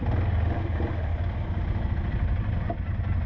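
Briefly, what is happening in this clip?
ATV engine running close by, a steady low hum.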